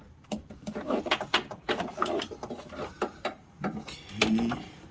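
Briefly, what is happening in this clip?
Scattered light clicks and taps of hand work on small metal car parts: nuts and a line fitting being started by hand on a clutch master cylinder.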